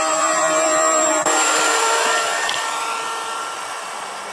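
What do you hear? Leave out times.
ZOHD Nano Talon RC plane's electric motor and pusher propeller whining as it makes low passes.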